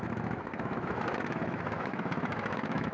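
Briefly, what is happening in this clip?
Racing lawn mower engines running hard on a dirt track, the pitch rising and falling as the mowers speed up and slow for the turns. Frequent sharp clicks and knocks sound over the engines.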